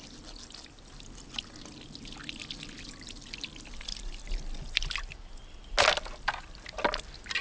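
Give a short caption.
Knife cutting and cleaning a raw fish on a stone slab: a run of wet scraping and small clicks.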